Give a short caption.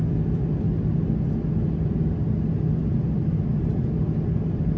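Steady in-flight cabin noise of an Airbus A330-300 from a window seat over the wing: a loud, even rumble of airflow and its Rolls-Royce Trent 700 engines.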